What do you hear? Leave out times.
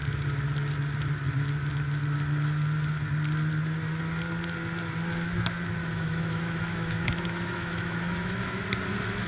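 Snowmobile engine running at a steady cruising speed while riding along the trail, a constant droning note.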